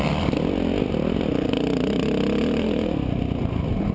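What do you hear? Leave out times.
Motocross dirt bike engine ridden hard on a dirt track, revs rising and falling over and over through gear changes and corners. It is loud and close, heard from on the bike itself.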